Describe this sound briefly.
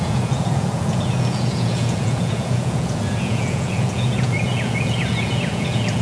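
Eastern wild turkeys calling, with scattered songbird chirps over a steady low rumble.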